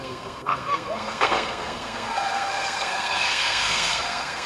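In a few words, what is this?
steam locomotive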